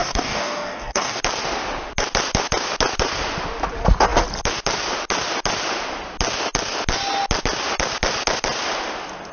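Semi-automatic pistol firing a rapid competition string: about thirty sharp shots, many in quick pairs, broken by short pauses. The shots stop about a second before the end.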